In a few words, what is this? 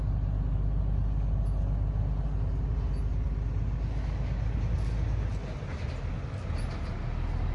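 vehicle engine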